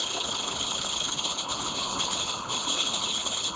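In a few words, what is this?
steam locomotive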